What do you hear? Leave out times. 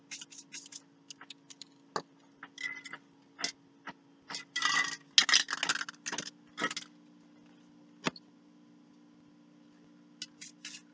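Irregular clicks, taps and scrapes from spray paint cans and tools being handled on a work board, with several clusters of rapid clicking and rattling. A faint steady hum sits underneath.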